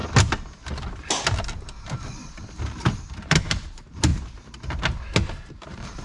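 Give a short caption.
Irregular knocks, clicks and clunks of hard plastic as the new double-DIN stereo head unit and its dash trim are pushed and seated into the dashboard.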